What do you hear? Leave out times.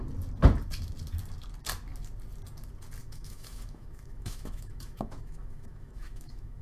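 Scattered clicks and taps of trading cards and plastic card holders being handled on a desk.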